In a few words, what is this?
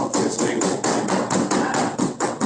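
bench scraper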